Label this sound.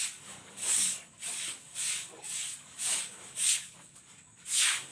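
floor scrubbing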